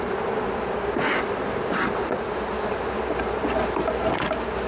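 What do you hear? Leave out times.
Honeybee colony humming steadily in an open hive.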